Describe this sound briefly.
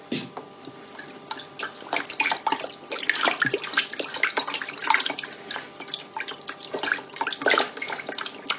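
Water sloshing and splashing as a small spatula stirs it in a plastic container to dissolve fresh yeast.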